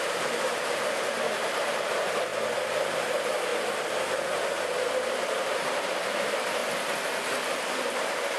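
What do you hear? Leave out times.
Electric model trains running around a tabletop layout: a steady whir of motors and wheels on the rails, with a hum that wavers slightly in pitch.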